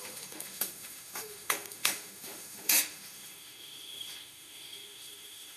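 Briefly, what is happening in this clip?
Metal ladle stirring chopped onions and green chillies frying in oil in a kadhai: a steady sizzle with sharp, irregular clinks and scrapes of the ladle against the pan.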